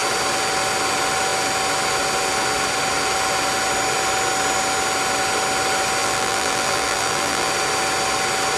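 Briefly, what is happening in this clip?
16mm film projector running: a steady mechanical whir with a few fixed whining tones.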